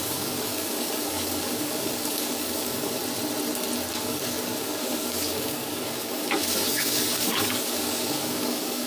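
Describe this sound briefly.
Chopped onion and bell peppers sizzling as they fry in a nonstick frying pan, with a few sharp knocks and scrapes as the pan is shaken and the vegetables stirred.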